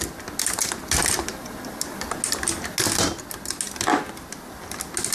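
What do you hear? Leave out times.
Parts of a Transformers Masterpiece Optimus Prime action figure clicking and snapping as the forearm panels and hands are worked by hand.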